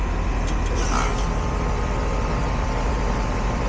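Heat pump outdoor unit running with a steady hum and whoosh, with a few faint clicks about a second in.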